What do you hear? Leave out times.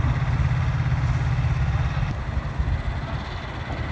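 Engine running steadily with a low rumble and a faint steady high whine.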